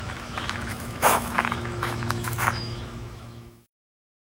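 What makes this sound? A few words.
footsteps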